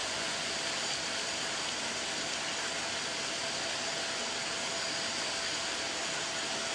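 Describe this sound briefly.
Steady, loud rushing noise that does not change, with a faint high whine running through it.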